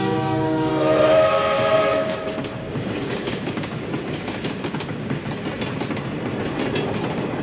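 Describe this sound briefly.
Train sound.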